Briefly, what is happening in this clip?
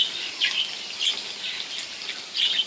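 Budgerigars chirping in many short, sharp calls that come in quick runs.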